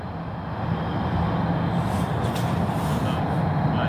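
A steady low rumble of background noise, a little louder from about a second in.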